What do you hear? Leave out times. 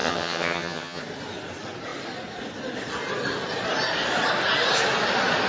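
A large audience laughing.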